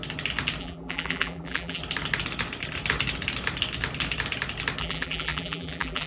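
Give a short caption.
Continuous fast typing on a Jalter aluminium top-mount mechanical keyboard fitted with Cherry MX Hyperglide Black linear switches: a dense stream of key strokes, broken by a few short pauses.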